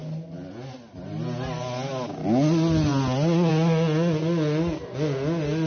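Trail dirt bike's engine revving hard while climbing a steep muddy slope, its pitch wavering up and down. The revs jump about two seconds in, hold high, then fall away just before the end.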